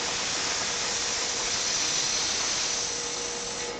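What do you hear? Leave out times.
Panasonic welding robot's MIG arc welding: a steady, loud hiss and crackle.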